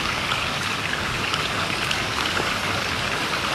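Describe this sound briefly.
River water flowing steadily, a constant even rushing, with a few faint clicks now and then.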